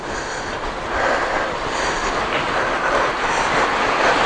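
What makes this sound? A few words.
bicycle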